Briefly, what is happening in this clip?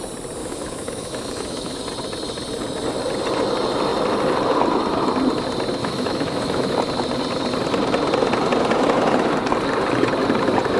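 Coal-fired 7¼-inch gauge live-steam Wren locomotive running, with steam hissing over rapid exhaust beats.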